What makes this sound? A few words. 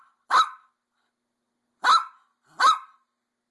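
dog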